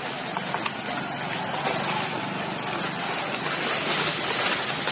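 Steady rushing noise, with a few faint clicks.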